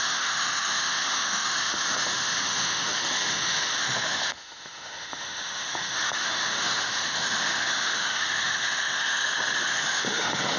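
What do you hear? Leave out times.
Ferrorama toy electric trains with D-51 model locomotives running on the layout's track: the small motors whirring steadily, with scattered clicks of wheels over the rail joints.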